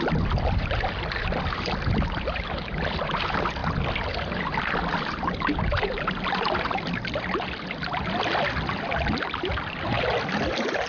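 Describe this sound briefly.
Sea kayak under way: a double-bladed paddle dipping and splashing on alternate sides and water rushing along the hull, with gusts of wind on the microphone.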